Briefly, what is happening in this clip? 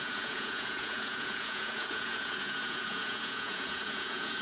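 Bathtub faucet running steadily, its stream pouring through a metal mesh strainer into a tub filling with water.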